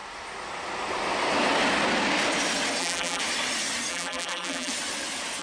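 Swiss SBB electric passenger train passing close by at speed. The rush of the locomotive and coaches swells to its loudest about one and a half seconds in, then slowly eases as the coaches run past.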